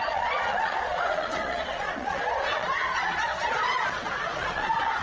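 Sitcom laugh track: many people laughing together, continuous and thin-sounding, with little low end.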